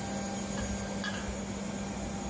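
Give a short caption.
Waste-oil burner in a converted barrel stove running hard: a steady roar of the small blower pushing air into the burners and of the flames.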